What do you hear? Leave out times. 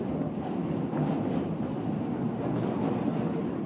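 Q-line subway train crossing the Manhattan Bridge, heard from inside the car: a steady rumble and rattle of wheels on track.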